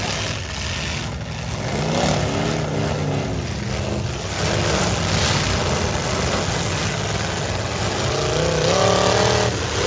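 Several V8 demolition derby trucks' engines running and revving, their pitch rising and falling, loudest near the end.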